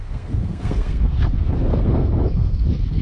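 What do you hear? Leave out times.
Strong wind buffeting the microphone on an open boat, with choppy water slapping against the hull.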